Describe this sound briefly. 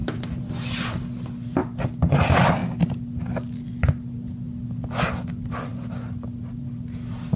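Handling noise: a few light knocks and soft rustles as small vinyl Godzilla figures are moved about on a wooden floor.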